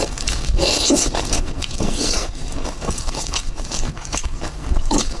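Close-miked eating: a person biting and chewing food, with a dense, irregular run of sharp crackles and wet smacks.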